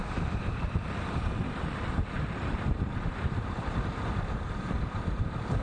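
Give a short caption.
Wind buffeting the microphone of a moving motorcycle, a steady rush over the sound of road and engine.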